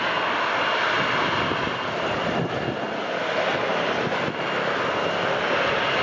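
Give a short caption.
Boeing 777-200ER's twin jet engines running at taxi power as the airliner rolls slowly on the taxiway: a steady jet rumble and rush with a thin, steady high whine.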